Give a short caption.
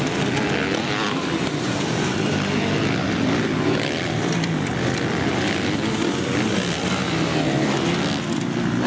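Several motocross bike engines racing together, revving up and dropping back again and again, with their pitch rising and falling over and over.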